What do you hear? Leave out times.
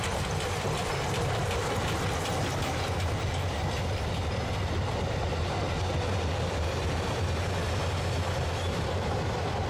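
Metre-gauge museum train rolling past on the track, its wheels clattering over the rail joints with a heavy low rumble.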